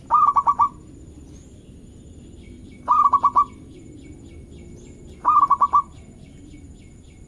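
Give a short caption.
Zebra dove (perkutut) cooing.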